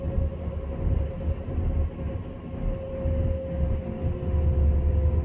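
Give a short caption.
Road noise inside a vehicle cruising on an expressway: a steady low rumble of tyres on the road, with a whine that slowly drifts in pitch.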